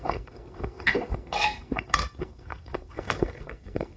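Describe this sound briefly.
Close-miked eating of lontong padang with gulai curry, rice vermicelli and egg.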